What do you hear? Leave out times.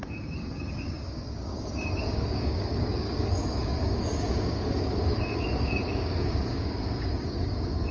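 Outdoor ambience.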